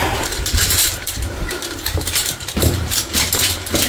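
Footsteps on loose rock and gravel in a narrow mine tunnel, several uneven steps in a row.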